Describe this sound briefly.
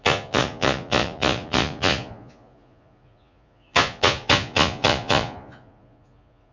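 Hammer striking a chisel driven into the laminated core of a washing machine pump motor to split it open: a few light taps.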